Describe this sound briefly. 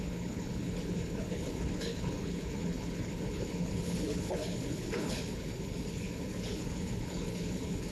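Teppanyaki griddle cooking: scattered sharp clinks of metal spatulas over a steady low drone.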